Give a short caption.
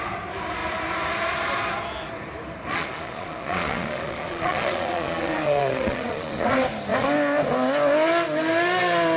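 Rally car engines at full throttle, one car after another. The revs climb and drop sharply through gear changes and lifts for hairpin bends.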